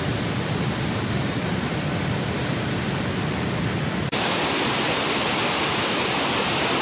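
Loud, steady rush of a rocky mountain river's white-water rapids and small waterfalls. A little over halfway through, the sound changes abruptly at a cut and becomes brighter and hissier.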